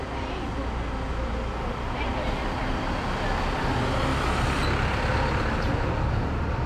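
A city minibus driving past on the street, its engine rumble and road noise building up and loudest in the middle, over general street traffic.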